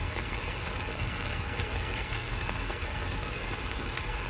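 Onion-tomato curry base sizzling gently in a frying pan on an induction hob, over a steady low hum.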